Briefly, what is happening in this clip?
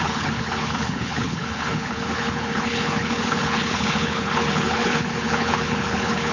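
Caterpillar bulldozer's diesel engine running steadily at working revs, an even, continuous hum.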